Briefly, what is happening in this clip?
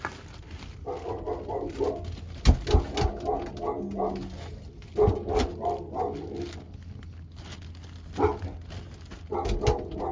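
A dog barking in several bursts of quick barks, with a few sharp knocks among them.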